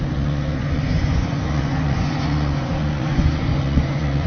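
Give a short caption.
John Deere tractor's diesel engine running at a steady pitch as it pulls a loaded LEON vertical manure spreader, with a few brief knocks.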